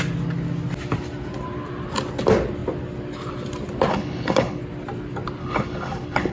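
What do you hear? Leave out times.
A rubber hose of a motorcycle's evaporative control system being pulled out by hand from among wiring and plastic parts: rubbing and handling noise with an irregular scatter of sharp clicks and knocks.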